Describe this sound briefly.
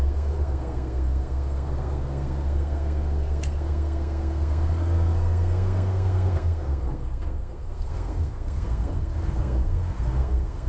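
Bedford RLHZ Green Goddess fire engine's straight-six petrol engine heard from inside the cab, pulling away and working up through the gears.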